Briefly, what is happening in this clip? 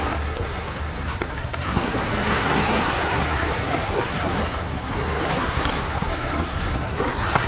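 Beach ambience: small waves washing onto sand under a steady low rumble of wind, with scattered faint clicks and taps.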